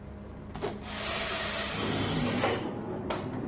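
A small lab trolley rolls along a track, making a steady rumbling hiss. There is a sharp knock about half a second in and another near the end of the roll.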